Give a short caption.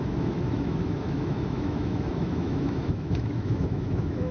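Cabin noise inside a Boeing 737-800, heard from a window seat over the wing: the steady low rumble of its CFM56 turbofans and the air rushing past, through the landing flare, touchdown and start of the rollout. The level stays even throughout.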